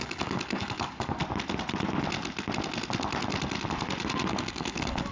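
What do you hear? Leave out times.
Paintball markers firing rapidly from several guns at once.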